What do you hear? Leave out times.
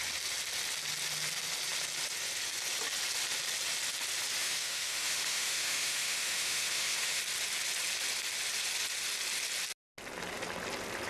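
Yogurt-marinated chicken, onions and green chillies sizzling in hot ghee in a kadai while a steel spatula stirs them.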